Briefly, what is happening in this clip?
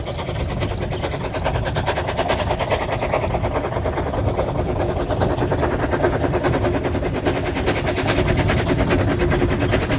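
Double Fairlie narrow-gauge steam locomotive approaching with its train.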